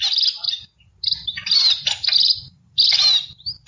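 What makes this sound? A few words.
sparrow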